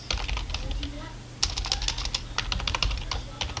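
Typing on a computer keyboard: a short burst of keystrokes, then after a brief pause a longer, rapid run of clicking keys.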